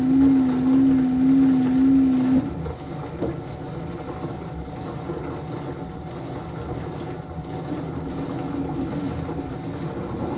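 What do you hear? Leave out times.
LG AiDD Steam direct-drive washing machine in its final spin stage.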